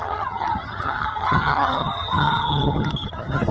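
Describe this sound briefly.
Many voices overlapping: sideline spectators and players at a football game shouting and talking over one another.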